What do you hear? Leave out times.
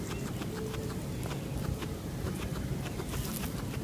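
Guinea pig grazing close to the microphone: faint, rapid crisp clicks of its teeth tearing and chewing grass.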